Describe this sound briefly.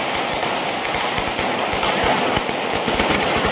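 Elevated traca valenciana, a long string of firecrackers hung above the street, going off as a continuous rapid crackle of bangs.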